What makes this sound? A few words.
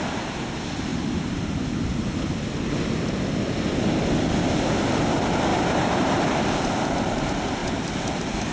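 ocean waves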